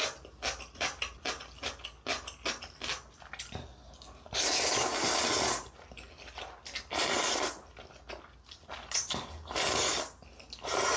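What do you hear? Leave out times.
A person slurping spicy instant ramen noodles and chewing them.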